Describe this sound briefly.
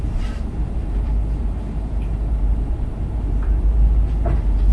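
Low steady hum of a stationary Talent 3 electric multiple unit heard from the driver's cab.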